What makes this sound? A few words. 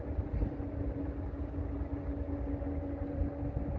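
boat engine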